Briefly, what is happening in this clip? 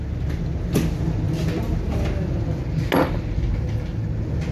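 Metal parts knocking and clinking on a workbench.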